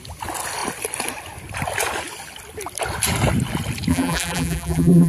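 Water splashing and sloshing as swimmers kick and paddle, getting louder about three seconds in.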